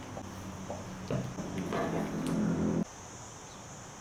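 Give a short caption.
Knife cutting through a moist semolina pistachio cake on a plate.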